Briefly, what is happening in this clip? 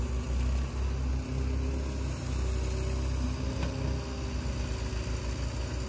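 Diesel engines running steadily: a Swaraj tractor idling close by and an excavator working as it digs.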